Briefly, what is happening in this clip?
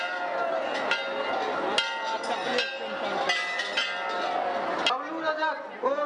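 Brass temple bells struck again and again, their ringing tones overlapping, over the constant chatter of a large crowd.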